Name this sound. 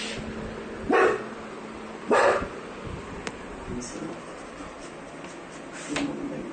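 dog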